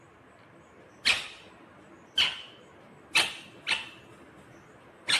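Indian ringneck parakeet giving short, sharp squawks, six in all at uneven intervals, two of them close together near the end.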